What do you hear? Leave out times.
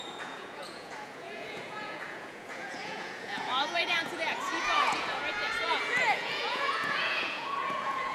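Gym ambience during a high school basketball game.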